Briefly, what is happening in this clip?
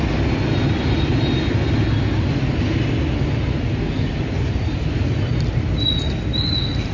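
A steady low rumble of outdoor ambient noise.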